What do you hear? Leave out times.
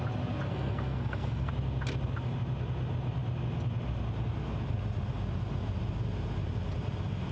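A Mercedes-Benz Actros truck's diesel engine and road noise running steadily, heard from inside the cab.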